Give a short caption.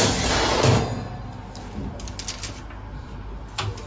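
Metal baking tray sliding out of an oven and set down on the gas hob's iron grates with a few knocks.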